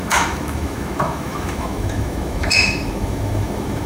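A few faint clicks and one short, bright ping from the controls of a Suzuki sport motorcycle as the ignition is switched on; the engine is not running.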